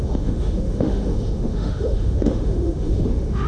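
Outdoor ambience: a steady low rumble with faint distant voices, and a short high chirp near the end.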